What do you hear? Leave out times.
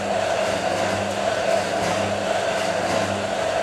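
Electric drive motor turning a washing machine body on its pivot.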